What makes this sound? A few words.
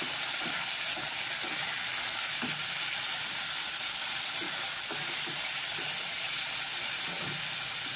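frying food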